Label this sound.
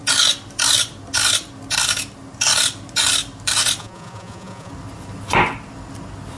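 knife cutting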